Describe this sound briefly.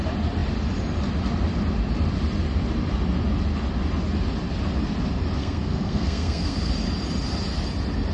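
Container freight train wagons rolling past, a steady rolling rumble of wheels on rail.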